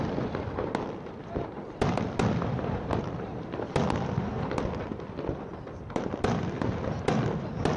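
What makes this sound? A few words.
fireworks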